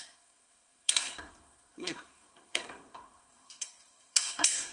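3D-printed plastic tube-bending die cracking and popping under a press's load, a string of irregular sharp snaps, the loudest about a second in and a last cluster with a heavy thump near the end: the printed parts are starting to fail.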